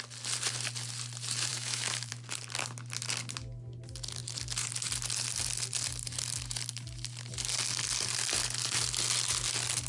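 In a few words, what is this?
plastic bag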